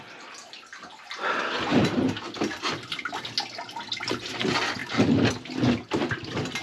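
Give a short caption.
Water splashing and pouring under a kitchen sink, mixed with irregular knocks and scrapes of the metal drain pipe being handled.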